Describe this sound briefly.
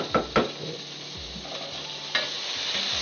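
Sliced sausage sizzling as it browns in a frying pan, stirred and scraped with a wooden spatula.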